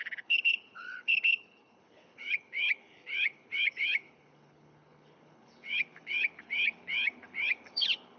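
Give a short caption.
Northern mockingbird singing: a long run of varied phrases, each repeated several times before switching to the next. The phrases range from evenly spaced single chirps to fast chattering series and buzzy trills.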